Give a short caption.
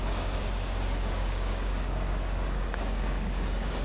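Semi truck's diesel engine idling steadily, heard close by the tractor-trailer.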